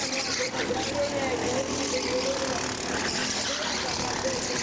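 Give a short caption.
Racing kart engines buzzing as karts lap the track, the pitch repeatedly rising and falling as they ease off and accelerate through the corners.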